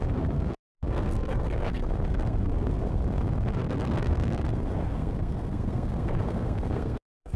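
Heavy wind buffeting on the microphone of a moving motorcycle, with the bike's engine running underneath. The sound drops out briefly about a second in and again near the end.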